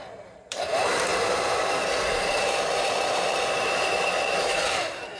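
Wazor hair dryer's fan motor cutting in and out. It dies away, kicks back on with a click about half a second in, runs with a steady airy whine for about four seconds, then cuts out again and spins down. The fault is an intermittent power connection, which the owner suspects is a bad cord.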